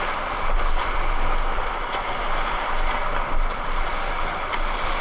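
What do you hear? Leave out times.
Whitewater rapids rushing loudly around a kayak on a flooded creek.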